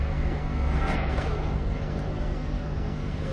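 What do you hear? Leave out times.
Steady low mechanical hum, like a motor or machine running, holding the same pitch and level throughout.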